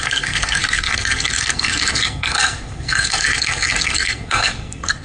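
Metal spoon stirring a thin fish-sauce mixture of sugar, minced garlic and chili in a bowl: steady liquid swishing and the spoon scraping against the bowl, with a few sharper clinks.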